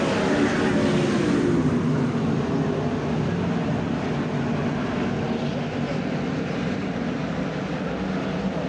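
World of Outlaws 410 sprint cars' V8 engines racing on a dirt oval. A car passes close by with its engine note falling in pitch over the first couple of seconds, then the field goes on as a steady, loud drone from down the track.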